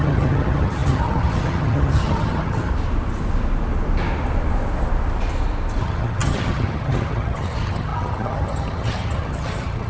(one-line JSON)
{"title": "Grünau, Berlin - S-Bahn, station ambience", "date": "2014-03-30 14:30:00", "description": "S-Bahn station, Grünau near Berlin, station ambience, Sunday afternoon\n(SD702, DPA4060)", "latitude": "52.41", "longitude": "13.57", "altitude": "35", "timezone": "Europe/Berlin"}